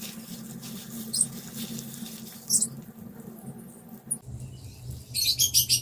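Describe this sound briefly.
Honeycomb being squeezed by hand in a plastic glove to press out the honey, with a few soft crackles over a steady low hum.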